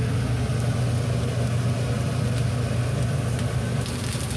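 Vegetable pancake frying in a nonstick pan over a gas burner, with faint sizzling and crackling that picks up near the end, under a steady low hum.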